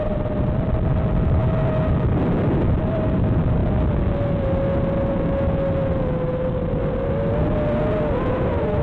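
Brushless motors of an iFlight Nazgul FPV quadcopter whining in flight, the pitch drifting slowly lower and then splitting into two separate tones near the end, over a heavy rushing noise.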